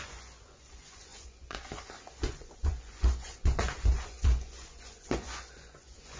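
Hands kneading and squeezing a crumbly, oily fish-bait mixture in a plastic bowl, with soft rustling throughout. Around the middle comes a run of about six dull thumps as the mass is pressed together into a ball against the bowl.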